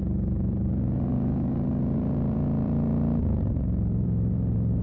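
Triumph Scrambler 1200 XC's 1200 cc parallel-twin engine pulling under acceleration, its pitch rising steadily, then dropping suddenly almost three and a half seconds in at an upshift, after which it runs on steadily.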